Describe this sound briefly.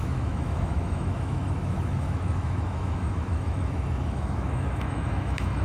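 Inside an MTR East Rail line R-Train electric multiple unit running between stations: a steady low rumble of wheels on rails and running gear.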